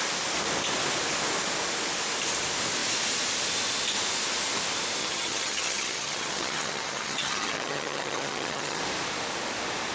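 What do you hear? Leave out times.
Steady hiss of factory-floor noise from machinery, with a few faint clicks scattered through it.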